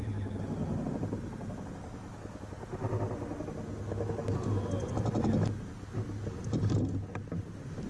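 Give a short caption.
Wind rumbling steadily on the camera microphone while a hooked smallmouth bass is played on a spinning rod and reel.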